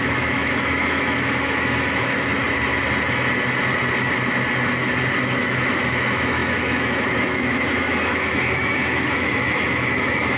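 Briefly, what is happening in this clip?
Truck-mounted mobile crane's diesel engine running steadily at an even pitch and level.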